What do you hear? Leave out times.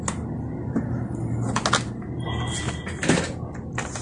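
Scattered plastic clicks and knocks as a laptop's closed body is handled and turned over, over a steady low hum.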